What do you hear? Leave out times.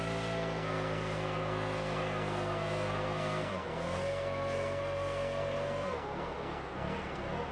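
Stihl BR600 backpack leaf blower with a 64.8cc 4-MIX engine, running at a steady high speed.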